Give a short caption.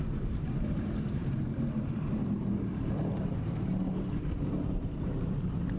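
Offshore racing catamaran's engines running at high speed in a steady low drone, with wind buffeting the microphone.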